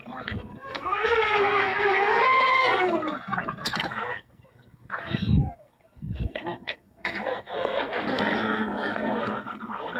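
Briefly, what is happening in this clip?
Miss Geico RC racing boat's electric motor on a 6S battery whining.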